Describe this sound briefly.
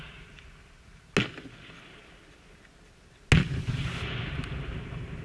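Aerial firework shells bursting overhead.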